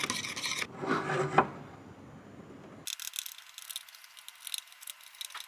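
A thin stick scraping and stirring two-part epoxy resin and hardener on a small metal plate, then spreading the epoxy along the crack of a clear plastic headlight lens. Light, scratchy strokes, with a short quiet gap about one and a half seconds in.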